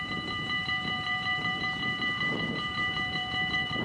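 Warning bells of a Dutch AHOB automatic level crossing ringing in a fast, even rhythm as the crossing closes and the barriers lower. A low rumble grows louder underneath.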